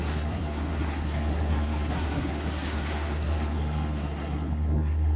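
Pontoon boat's motor running steadily under way, with wind and water rushing past.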